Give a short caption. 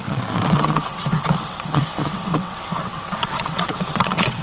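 A steady low hum.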